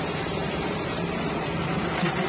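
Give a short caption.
Hammer-mill spice grinder driven by a 6.5 hp engine, running steadily while it grinds root spice pieces.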